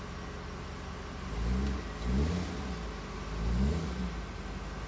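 Mercedes-Benz 500SL's 5.0-litre DOHC V8 idling through a one-off stainless steel exhaust, blipped three times: about two seconds in, again half a second later, and near the four-second mark.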